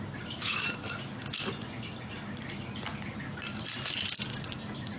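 A few light clicks and clinks of spice containers being handled on a table: a scatter about a second in, one at about three seconds, and a few around four seconds.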